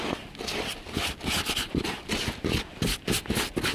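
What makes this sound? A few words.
knocks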